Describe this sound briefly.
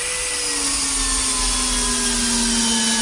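SfunPro 16V cordless drill/driver in low gear driving a long screw into a log.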